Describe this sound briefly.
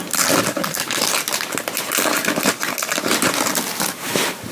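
Foil-lined trading card pack wrapper being torn open and crinkled by hand.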